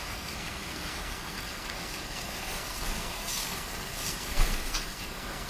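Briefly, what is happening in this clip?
Model train, a Piko class 189 electric locomotive pulling heavily loaded wagons, running along the track: a steady rolling hiss of wheels on rail with a faint high motor whine.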